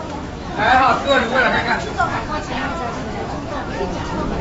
Walking through the traditional market
Binaural recordings
Sony PCM D50 + Soundman OKM II